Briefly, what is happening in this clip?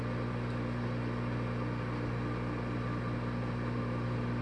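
Avanti countertop microwave oven running with a steady electrical hum.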